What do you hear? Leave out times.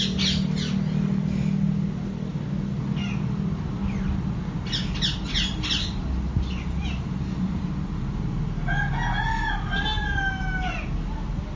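Indian ringneck parakeet chicks squeaking in clusters of short, high, falling calls while being handled.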